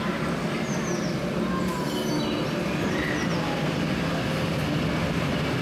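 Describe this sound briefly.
Double-deck electric tram, Leeds car 399, rolling slowly along street rails as it approaches, with a steady low rumble of wheels and traction gear.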